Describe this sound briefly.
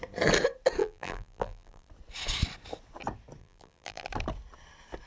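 Footsteps and scrambling over loose, rough lava rock, with irregular scrapes, crunches and knocks.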